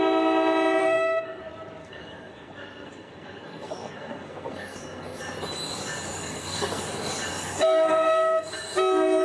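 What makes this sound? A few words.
train horn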